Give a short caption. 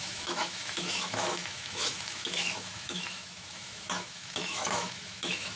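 Metal spatula stirring and scraping chopped onions and ground spices frying in mustard oil in a metal kadhai: a steady sizzle with irregular scrapes and clinks of the spatula against the pan.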